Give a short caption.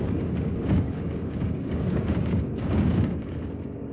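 Inside a MAZ-103 low-floor diesel city bus on the move: the engine and road noise run steadily, the engine's pitch shifting a little, with irregular knocks and clatters from the body throughout.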